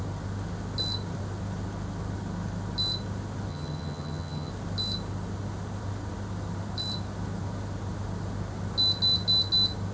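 Automatic hair curler beeping while it holds a curl: single short high beeps about every two seconds, then four quick beeps, the signal that the curl is done and can be released. A steady low hum runs underneath, and a brief sharp click comes just before the end.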